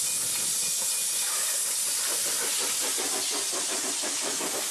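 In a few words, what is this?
steam train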